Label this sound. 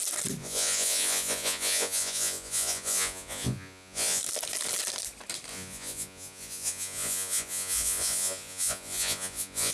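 booster pack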